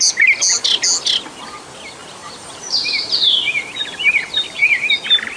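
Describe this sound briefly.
A reed warbler singing: loud bursts of varied, harsh chattering phrases and fast runs of repeated notes, broken by short pauses.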